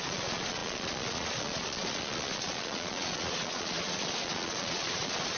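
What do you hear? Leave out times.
Steady, even rain-like hiss with scattered faint ticks.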